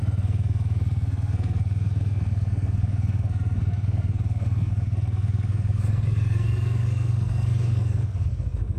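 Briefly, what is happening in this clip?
Polaris Ranger 570 side-by-side's single-cylinder engine running as it drives, a steady low throb heard from inside the cab. Its pitch rises slightly.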